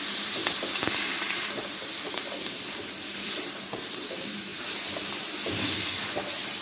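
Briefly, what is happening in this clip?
Chicken pieces sizzling steadily as they sauté in butter with onions and pepper in a hammered stainless-steel pan. A spatula stirring and scraping against the metal makes faint clicks now and then.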